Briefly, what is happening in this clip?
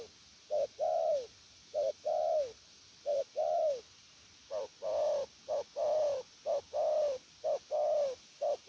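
Spotted dove cooing close by.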